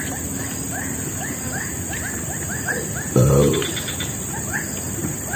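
Steady high buzzing of insects such as cicadas or crickets, with short chirps from a bird repeating a few times a second. A brief voice sounds about three and a half seconds in.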